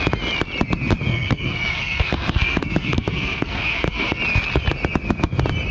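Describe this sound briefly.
Aerial fireworks display in a rapid, unbroken barrage of bangs, with many short whistles falling in pitch all through it.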